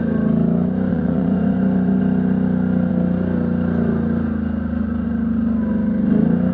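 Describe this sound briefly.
Can-Am Outlander ATV engine running while riding.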